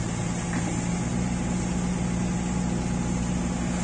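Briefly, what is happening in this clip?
Diesel engine of an amphibious excavator running steadily as it dredges, its pitch shifting up and down as the arm works.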